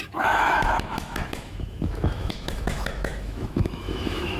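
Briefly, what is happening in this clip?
Snack cheese balls being chewed.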